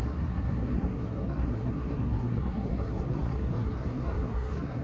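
Steady low rumble of a moving road vehicle: engine and road noise running evenly, with no change in pace.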